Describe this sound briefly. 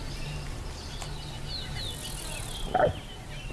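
Wild bush sounds: many small birds chirping and insects buzzing.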